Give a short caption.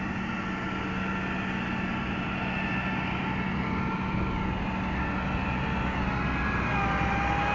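Flatbed tow truck's engine running steadily with its hydraulics working as the bed lowers a disabled car.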